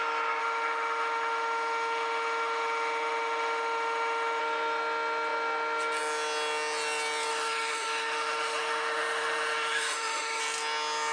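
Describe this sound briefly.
Benchtop jointer running with a steady motor whine, while a solid oak board is fed over its cutterhead.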